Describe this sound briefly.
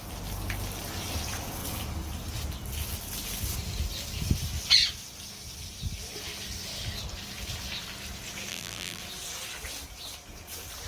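Water running from a garden hose and splashing over a dog's wet coat and the patio tiles. Three short, sharp, loud high sounds stand out over it.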